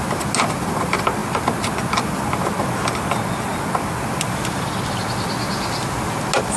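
Small plastic clicks and ticks as fingers pry at the clips holding the ABS wheel-speed sensor cable, with one sharp click near the end.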